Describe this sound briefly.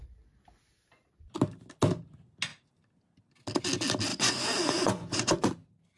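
Porter-Cable cordless drill running into a wall at the range hood's mounting-hole marks.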